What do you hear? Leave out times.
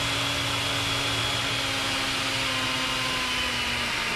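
Countertop blender motor running at full speed, pureeing peppers in hot sauce.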